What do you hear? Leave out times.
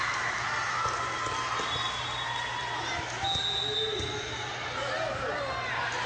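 Busy indoor volleyball gym: volleyballs being hit and bouncing on the court amid crowd chatter and shouts from players and spectators, over a steady low hum, with the echo of a large hall.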